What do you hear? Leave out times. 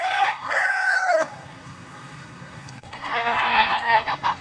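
A run of short, high, evenly repeated chirps from featherless nestlings in a nest. After a brief gap and a short burst of loud calls, a flock of white domestic geese honks continuously.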